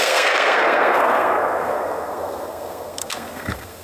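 The echo of a Ruger M77 bolt-action rifle shot fading over about two and a half seconds, the shot itself falling just before. Near the end the bolt is worked: a few sharp metallic clicks and a knock, the loudest at the very end.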